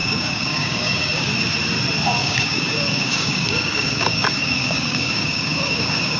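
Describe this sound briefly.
Steady high-pitched insect drone holding one pitch, with a few sharp clicks.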